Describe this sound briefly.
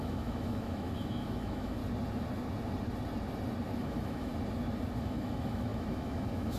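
Steady low rumble of a vehicle engine and road noise while riding slowly through city traffic.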